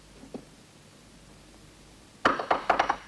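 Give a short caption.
A Morse code signal tapped out as sharp knocks with a slight ringing.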